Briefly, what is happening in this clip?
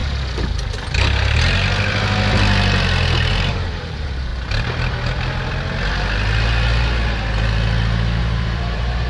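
A Kubota tractor's diesel engine and a dump truck's engine running together as the tractor works the dumped soil. The engine note rises and falls several times.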